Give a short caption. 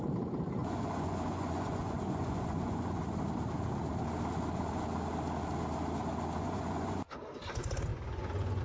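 Farm machinery running steadily during a wheat harvest: an Eicher 485 tractor's diesel engine and a combine harvester at work, including its grain unloading auger and cutting header. The sound changes abruptly several times.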